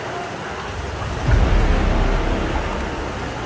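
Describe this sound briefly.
Steady rain falling on standing floodwater, an even hiss.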